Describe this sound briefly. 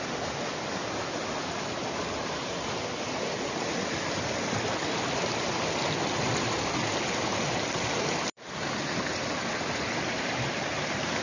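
Fast, shallow stream rushing over rocks: a steady rush of water.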